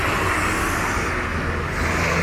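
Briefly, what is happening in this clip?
Street traffic: a car driving past.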